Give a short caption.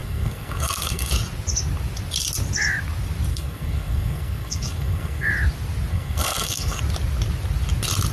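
Plastic snack packet crinkling and crisps being crunched, in a few short bursts.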